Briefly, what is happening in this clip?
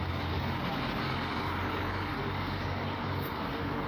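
A steady low rumble with hiss.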